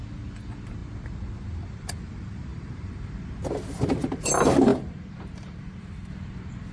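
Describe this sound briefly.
Metal parts being worked while a solid tire wheel and its spacers are fitted onto the front caster fork of a Toro TimeCutter zero-turn mower: a few light clicks.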